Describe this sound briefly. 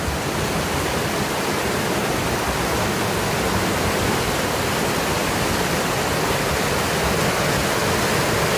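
Waterfall: water spilling over rock ledges into pools, a steady, even rush.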